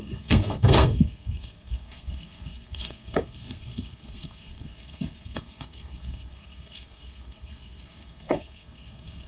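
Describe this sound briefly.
Scattered light taps, clicks and scratches of small pointed tools and fingers picking seeds out of strawberries over paper towels on a table, with a few sharper taps.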